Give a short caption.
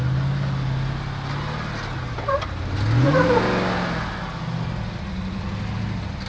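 Jeep Gladiator's engine pulling the truck up a steep slickrock ledge.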